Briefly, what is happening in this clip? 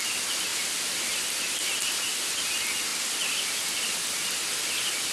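Forest rain ambience: a steady hiss of rain with faint, flickering high chirping running through it, and a couple of soft ticks.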